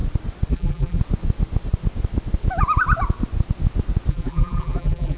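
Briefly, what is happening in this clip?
Common loon calling.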